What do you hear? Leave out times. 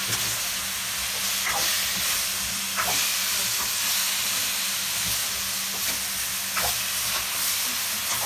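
Chop suey stir-frying in a frying pan: a steady sizzle.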